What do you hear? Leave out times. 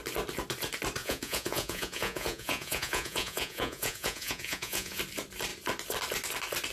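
Tarot deck being hand-shuffled.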